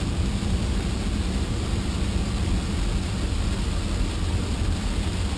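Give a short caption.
Steady noise inside a car driving through heavy rain: a deep, loud rumble of road and engine with the hiss of rain on the glass and body.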